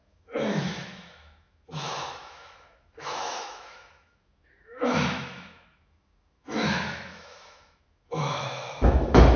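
A man exhaling hard with each rep of a dumbbell floor press, about one breath every one and a half seconds, six in all, as the set is pushed to failure. Near the end, a heavy thud as the pair of 15 kg dumbbells is set down on the rubber floor.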